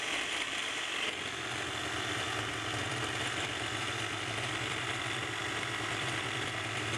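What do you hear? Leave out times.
Homemade cardboard diesel-engine model running on its small electric motor: a steady, engine-like mechanical rattle.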